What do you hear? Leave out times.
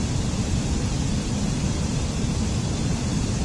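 Water rushing steadily down a rocky stream cascade.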